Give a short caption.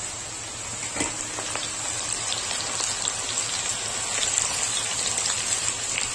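Spice-coated okra deep-frying in hot oil in a kadhai.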